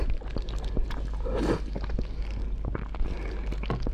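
Close-miked eating: wet chewing and lip-smacking of fatty meat, with many small sticky clicks and one louder wet slurp about one and a half seconds in, over a low steady hum.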